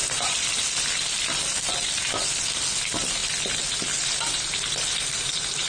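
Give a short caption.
Shallots, garlic and red and small green chilies sizzling in hot oil in a wok while being stir-fried until the chilies wilt.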